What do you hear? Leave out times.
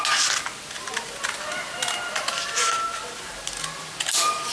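Scissors cutting through a sheet of paper in a run of short snips, with paper rustling.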